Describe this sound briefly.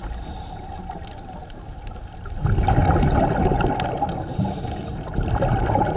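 Scuba diver breathing through a regulator underwater.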